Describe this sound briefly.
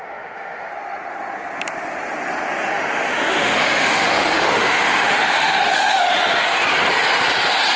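British Rail Class 317 electric multiple unit passing through a station at speed.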